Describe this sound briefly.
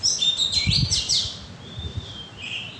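Oriental magpie-robin singing.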